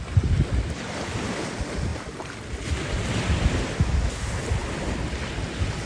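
Small waves washing against shoreline rocks, their hiss swelling and fading, with gusty wind buffeting the microphone.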